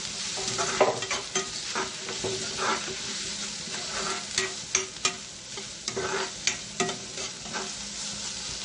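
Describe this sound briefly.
Chopped onions and ginger-garlic paste sizzling in oil in a nonstick frying pan. A spatula stirs them, scraping and tapping against the pan at irregular moments over the steady sizzle.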